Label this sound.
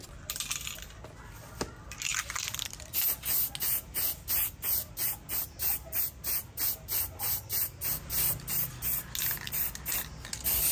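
spray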